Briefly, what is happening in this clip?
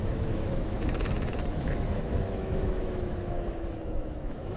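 Yamaha RX-King's two-stroke single-cylinder engine running on the move, its note rising and falling with the throttle, over a steady rush of wind.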